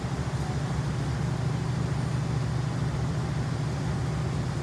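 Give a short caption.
Chiltern Railways class 68 diesel-electric locomotive's engine under power as the train pulls out, a steady low drone with a fine pulsing throb.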